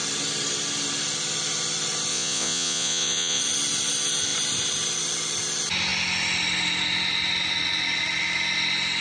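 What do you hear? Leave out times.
Electric-motor-driven wood lathe running steadily while lacquer is applied to the spinning workpiece: a continuous hum with a high hiss. The tone shifts abruptly several times.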